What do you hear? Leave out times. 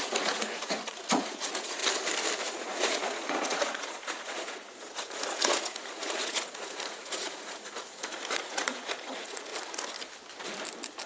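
Guinea pig crunching and chewing a slice of yellow bell pepper: a dense run of small wet crunches and clicks, mixed with rustling of paper.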